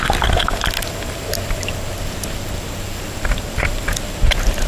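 Muffled underwater sound picked up inside a GoPro Hero 3's waterproof housing: a low rumble of water with a few scattered sharp clicks and taps.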